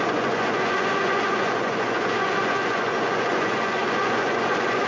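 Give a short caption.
Giddings & Lewis horizontal boring mill running, its spindle-mounted face mill cutting the face of an old shaper column.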